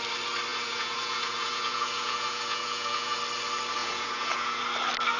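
Steady low machine hum in the room, then about five seconds in two sharp metallic clicks from the Remington 700's bolt being handled.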